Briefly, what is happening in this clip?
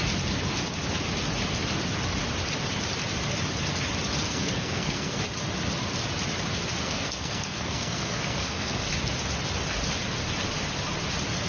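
Torrential rain pouring steadily onto pavement, standing water and leaves.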